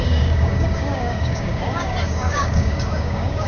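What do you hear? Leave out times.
Coach interior while driving: a steady engine and road drone.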